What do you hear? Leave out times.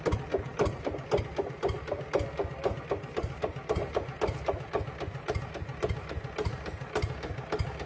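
A small engine idling, with a rapid, even knocking beat that does not change.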